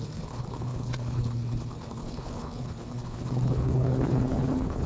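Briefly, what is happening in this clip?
Onboard audio of a quadcopter's four brushless outrunner motors (Turnigy SK3 2822) spinning 8x4.5 propellers.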